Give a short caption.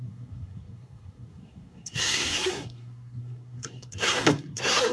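Electric drill driving screws into the wooden speaker box in five short runs.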